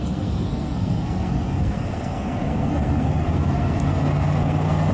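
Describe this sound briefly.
Road traffic at a signalized intersection: cars, SUVs and a truck running and passing, with engine hum and tyre noise that swells as vehicles go by.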